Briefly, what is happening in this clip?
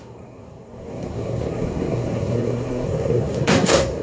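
Air impact wrench hammering in short bursts on the nut of a power steering pump's pulley.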